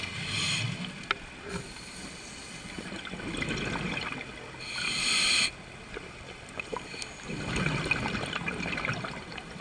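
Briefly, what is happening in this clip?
Scuba breathing through a regulator underwater, heard through a GoPro housing.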